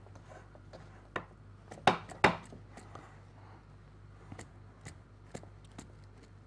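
Metal fork stirring and scraping a stiff, crumbly flour dough in a glass bowl, giving scattered clicks and taps against the glass. The loudest are two sharp taps a little after one and a half seconds in.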